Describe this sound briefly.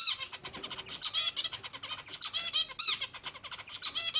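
Zebra finches calling in rapid runs of short, nasal, many-toned notes.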